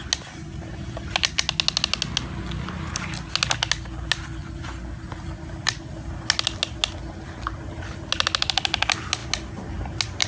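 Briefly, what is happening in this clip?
Plastic toy excavator worked by hand, digging sandy dirt and loading it into a toy dump truck.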